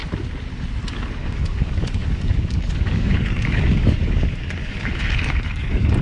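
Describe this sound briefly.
Mountain bike riding fast down a rough trail: steady tyre noise with constant knocking and rattling over the ground, and wind buffeting the microphone in a low rumble that grows louder late on.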